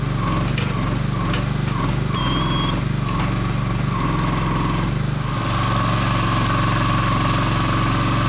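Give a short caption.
Log loader crane's engine and hydraulics running as the crane is worked: a steady engine drone.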